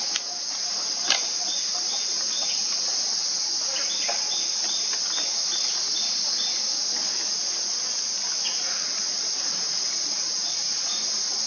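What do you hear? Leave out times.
Steady, high-pitched drone of an insect chorus, unchanging throughout.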